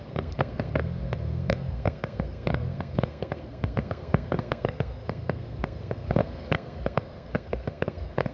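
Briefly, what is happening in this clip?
Distant fireworks display.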